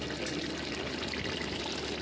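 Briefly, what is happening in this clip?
Water pouring steadily from a metal jug into a cooking pot of fried mutton trotters, splashing into the thick masala.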